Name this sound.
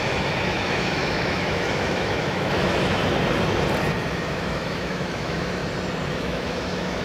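engine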